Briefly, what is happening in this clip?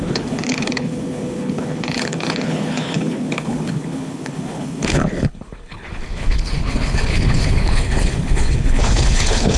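Baitcasting reel clicking and whirring as a lure is cast and worked.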